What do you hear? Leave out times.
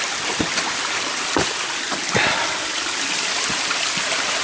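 Small rainforest creek trickling steadily over rocks, with scattered footsteps and knocks on wet stones and brushing through ferns as someone walks along the creek bed.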